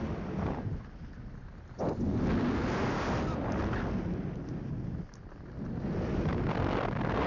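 Loud wind rushing over a hand-held camera's microphone during a fast ski run, rising and falling in gusts, with a dip about half a second in and another about five seconds in.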